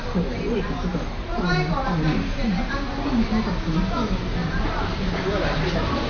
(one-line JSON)
{"title": "臺中第二市場, Taichung City - Walking through the market", "date": "2016-09-06 17:22:00", "description": "Walking through the market, Traffic Sound", "latitude": "24.14", "longitude": "120.68", "altitude": "87", "timezone": "Asia/Taipei"}